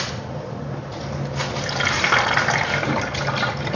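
Fresh carrot juice being poured from a plastic jug through a small strainer into a glass bottle. There is a light knock at the very start; about one and a half seconds in, a steady splashing trickle of liquid begins.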